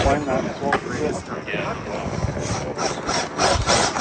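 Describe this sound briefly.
Electric drive motor of a 2.2 motor-on-axle RC rock crawler whining as it climbs granite boulders.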